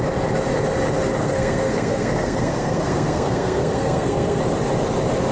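YDM-4 meter-gauge diesel locomotive idling at close range: a loud, steady engine and machinery drone with a few constant tones.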